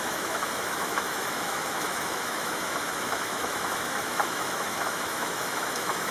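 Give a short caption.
Steady rain falling, an even hiss with scattered louder drop ticks.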